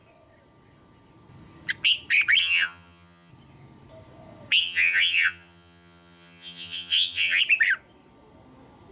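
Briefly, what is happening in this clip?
Red-whiskered bulbul singing.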